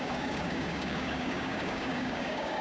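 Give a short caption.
Two Colas Rail Class 37 diesel locomotives, 37175 and 37421, with English Electric V12 engines, passing with a test train, engines running and wheels on the rails.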